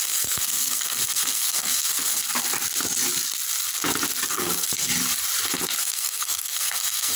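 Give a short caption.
Onions and greens sizzling in hot oil in a clay pot.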